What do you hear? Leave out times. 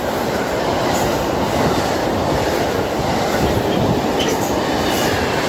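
Container freight train passing close at speed: a steady, loud rushing rumble of wagon wheels on the rails.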